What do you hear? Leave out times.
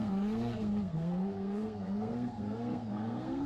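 Rally car's engine revving up and down over and over as it spins donuts, tyres squealing on the asphalt.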